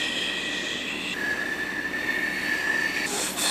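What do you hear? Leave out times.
Attempted finger whistle: a rush of breath blown over two fingers in the mouth, with thin, wavering whistle tones coming through the air noise.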